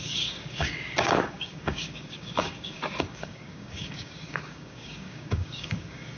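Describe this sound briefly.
Marble rolling pin working dough on a cutting board: quiet scattered clicks and soft knocks as the pin and hands move on the board.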